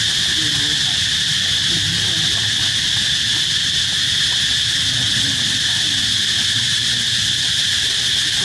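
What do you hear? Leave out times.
A steady insect chorus: one continuous high drone that holds the same pitch and level throughout, with faint low rustles under it.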